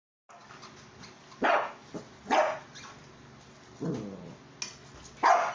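Shih Tzu barking: three short, loud barks, with a lower, longer bark between the second and the third.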